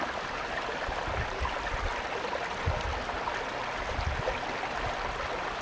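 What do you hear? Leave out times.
Small waterfall pouring steadily into a stream, an even rush of falling water.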